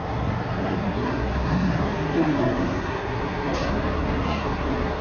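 Articulated city bus passing close by with a steady running noise and a falling whine. There are two short hisses of air about three and a half and four and a half seconds in, and the sound fades just before the end.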